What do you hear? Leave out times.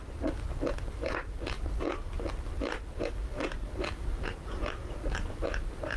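Raw, uncooked basmati rice grains being chewed close to the microphone.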